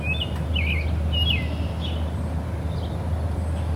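Small birds chirping, a string of short falling chirps, over a steady low hum.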